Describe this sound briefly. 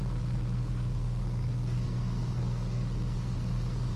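Piper Saratoga's six-cylinder piston engine and propeller droning steadily at cruise power, heard from inside the cockpit.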